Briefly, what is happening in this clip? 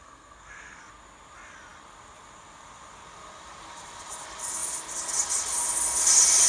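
Electric multiple-unit passenger train passing through the station on the main line.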